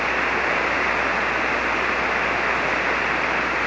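Steady hiss of band noise from an HF receiver tuned to single sideband on the 40-meter band, cut off at the top of the voice passband, heard between transmissions.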